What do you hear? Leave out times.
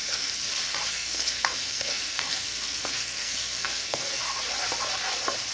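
Diced tilapia, chicken and skirt steak sizzling steadily in hot oil in a wok, stirred with a spatula that clicks and scrapes against the pan.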